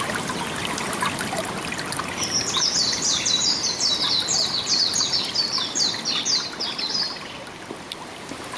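Water trickling in a shallow stream, with a small songbird singing a long run of quick high notes from about two and a half seconds in until about seven and a half seconds in. The water sound falls quieter near the end.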